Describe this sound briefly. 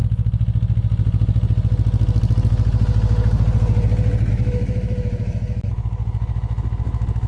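Mahindra Jivo 245 compact tractor's two-cylinder diesel engine running steadily under load as it pulls a plough through the soil.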